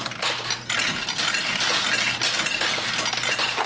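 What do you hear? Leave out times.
Quarters clinking and rattling in a coin pusher arcade machine: a dense, continuous run of small metallic clinks as coins drop onto and slide across the moving shelf. A low steady hum runs underneath.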